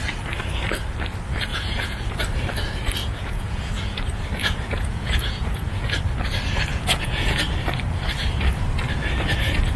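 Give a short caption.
A runner's heavy panting breath and repeated footfalls on a paved path, steady throughout, over a low wind rumble on the microphone.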